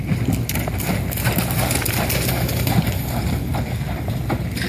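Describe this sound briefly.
A horse's hooves stepping on loose arena dirt as it moves around on a lunge line.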